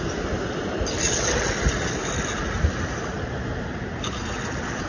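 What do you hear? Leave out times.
Spinning reel being cranked to bring in a hooked bullhead, a steady mechanical whirr under background noise, with a couple of soft low knocks.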